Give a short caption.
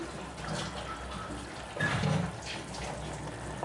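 A spatula scraping and knocking against a karahi as pieces of hilsa in mustard gravy are turned over.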